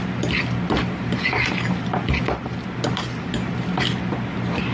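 Metal fork clinking and scraping against a ceramic bowl while mashing and stirring deviled-egg yolk filling, with sharp taps at irregular intervals, several a second at times.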